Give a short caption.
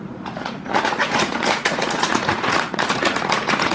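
Crinkly foil crisp packet of Lay's salted egg chips crackling as it is handled and pulled open at the top.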